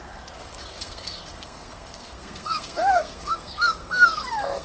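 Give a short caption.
Four-week-old Finnish Lapphund puppies playing, with faint pattering and rustling over paving and dry leaves.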